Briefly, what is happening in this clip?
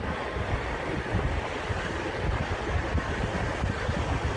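Ride-on miniature train running along its track, its rumble mixed with wind buffeting the microphone on the open car.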